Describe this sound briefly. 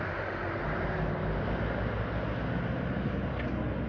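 Road traffic close by.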